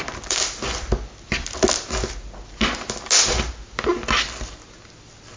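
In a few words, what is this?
slime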